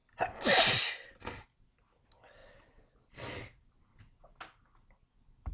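A person sneezing wetly: one loud, voiced sneeze about half a second in, with a short burst right after it, then a softer breathy stretch and a second, shorter burst. A low thump comes near the end.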